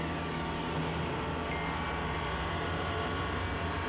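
Variable-speed spindle of a Southwestern Industries TRAK FHM5 CNC bed mill running steadily at 2500 RPM, an even hum with a steady whine, running smoothly.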